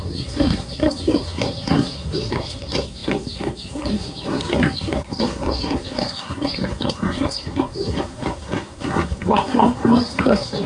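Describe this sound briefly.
Pigs grunting in a quick, steady rhythm, with high squeaks over it, while a sow nurses her litter of piglets.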